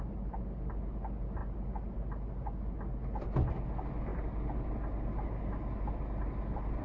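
Steady low rumble of a car heard from inside, with a light tick repeating about three times a second and a single knock about three and a half seconds in.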